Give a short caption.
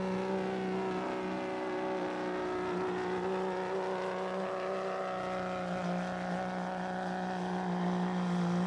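2004 Dodge Ram's 5.9 L Cummins turbo-diesel pulling a weight-transfer sled under full load, held at a steady high engine note through the pull.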